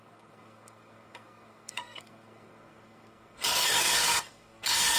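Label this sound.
cordless driver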